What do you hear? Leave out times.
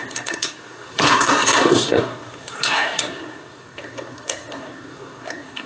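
Metal tools being handled on a steel tool cart: scattered clinks and clicks.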